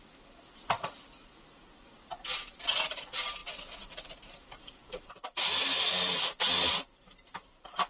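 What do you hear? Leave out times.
Kitchen prep handling noises, small clicks and rustles of food and utensils, broken by an electric mini chopper grinding tortilla chips into crumbs. The chopper runs in short pulses.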